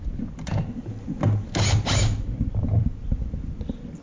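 Cordless impact driver running in two short bursts about two seconds in, backing out the hex screws that hold a wheel hubcap. A few light clicks come before it.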